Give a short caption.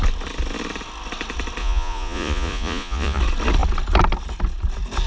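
A 1999 Suzuki RM250's two-stroke engine running as the bike clatters down a rocky trail, with wind buffeting the microphone.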